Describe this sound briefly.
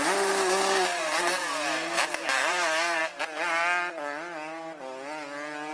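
Drag-racing motorcycle engine accelerating hard down the strip.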